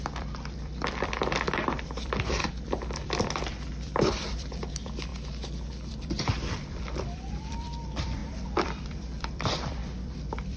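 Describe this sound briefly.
Gloved hands pressing, raking and scooping crumbly dried cleanser paste powder (Ajax, Pine-Sol and Palmolive) in a plastic tub: irregular soft crunches and crackles, with short spells of rustling as handfuls of powder crumble and fall.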